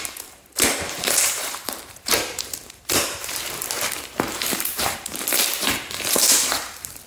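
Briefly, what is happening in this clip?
Thick, lumpy slime being squeezed, stretched and kneaded by hand, giving repeated squishing and sharp clicking sounds.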